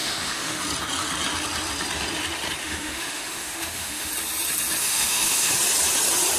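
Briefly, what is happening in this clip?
Model Kintetsu Hinotori train running past on its track, a steady hissing whir from its motor and wheels.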